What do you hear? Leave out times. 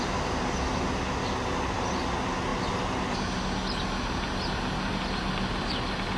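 Outdoor ambience.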